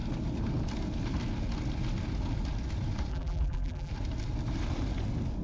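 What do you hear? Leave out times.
Wind buffeting the microphone of a moving camera.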